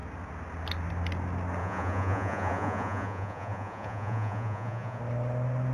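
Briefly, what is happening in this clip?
Road traffic on a busy street: a nearby vehicle's engine running and picking up speed.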